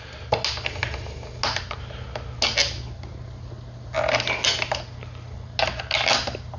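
Scattered light metallic clinks and taps as mirror mounting bolts are handled and started by hand into a carbon fiber mirror base.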